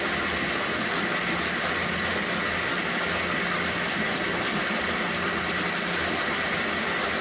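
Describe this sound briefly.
Steady hum of a water pump with running water from an aquaponics system, unchanging throughout, with a thin high whine over it.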